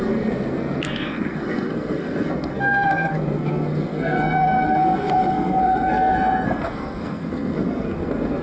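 Bicycle brakes squealing twice, a short squeal and then a longer one of about two and a half seconds that slides up slightly at its start, over a steady rush of wind and road noise.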